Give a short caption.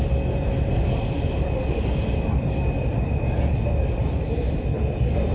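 Lahore Orange Line metro train heard from inside the car while running: a steady, loud rumble of wheels on the rails, with a faint steady high whine running through it.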